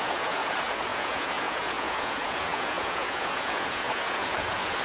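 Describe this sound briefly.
Small mountain stream rushing and splashing over rocks, a steady, even rush of water.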